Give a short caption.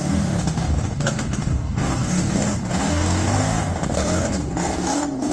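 Big-tire ATV engine revving hard, its pitch rising and falling over and over as the machine is driven through the course.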